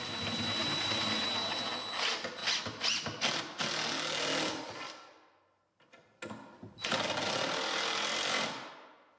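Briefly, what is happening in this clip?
Cordless power driver driving screws into a wooden stair-rail post, in two runs.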